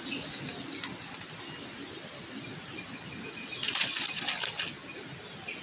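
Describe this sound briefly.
Insects chirring steadily at a high pitch, with short rustling clicks now and then.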